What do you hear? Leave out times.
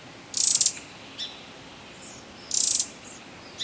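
Winter wren calls.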